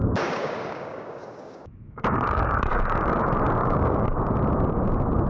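Rifle fire and a binary exploding target detonating, so loud that the microphone overloads into continuous noise. The noise fades away about half a second in, then cuts back in suddenly just under two and a half seconds in.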